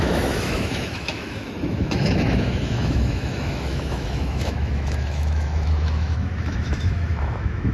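Road traffic: a steady low rumble, with vehicles swelling past near the start and again about two seconds in.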